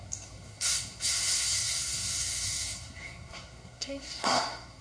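Aerosol cooking-oil spray can hissing: a short spurt about a second in, then a steady spray for about two seconds. A single sharp knock follows near the end, the can being set down on the counter.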